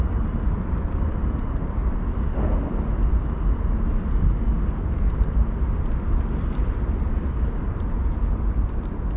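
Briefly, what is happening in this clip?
Steady outdoor city background rumble.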